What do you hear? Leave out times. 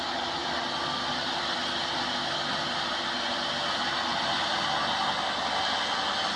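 Tracked rice combine harvester's engine running steadily as the machine crawls along a dirt track.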